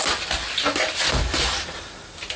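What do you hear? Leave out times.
Handling sounds of a comic parcel's packaging being pierced and worked open by hand: a few short scrapes and knocks with some rustling.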